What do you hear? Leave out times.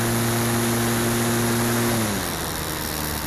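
Onboard sound of a flying model aircraft heard from its wing-mounted key-fob camera: a steady droning hum with rushing air noise.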